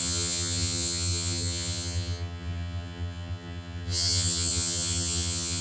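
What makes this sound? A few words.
shushing voice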